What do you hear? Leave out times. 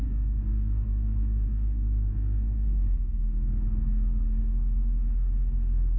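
Motorcycle engine running at a steady road speed, heard under heavy wind rumble on the microphone.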